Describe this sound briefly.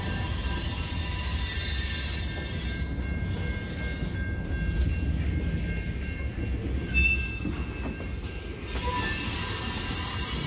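Freight cars, covered hoppers and a tank car, rolling over the rails through a grade crossing: a steady low rumble of wheels with high, steady wheel squeal over it.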